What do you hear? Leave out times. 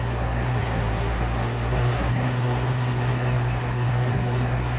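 Zetor Forterra 115 tractor's turbodiesel engine running steadily under load during field cultivation, heard loudly from inside the cab.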